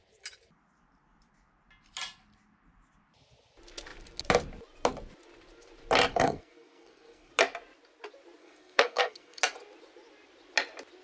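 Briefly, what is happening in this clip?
Metal parts and tools being handled and set down: a string of sharp separate clinks, taps and scrapes.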